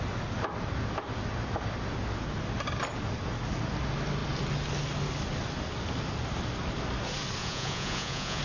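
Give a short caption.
Chef's knife chopping cherry tomatoes on a cutting board.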